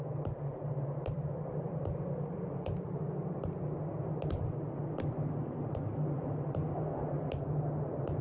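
Slow, evenly paced sandalled footsteps, one sharp step a little under every second, over a steady low hum.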